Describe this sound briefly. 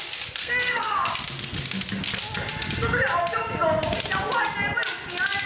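Many bamboo shinai clacking together in a quick, irregular patter as a group of young kendo students in armour drill, with children's shouts rising and falling over it several times.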